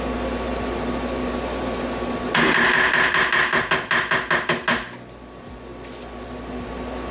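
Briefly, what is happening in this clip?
Two bursts of quick, sharp knocks.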